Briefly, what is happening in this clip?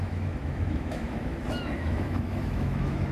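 Running noise of a diesel Great Western Railway passenger train pulling out of the station, heard from aboard: a steady low engine drone under rail noise.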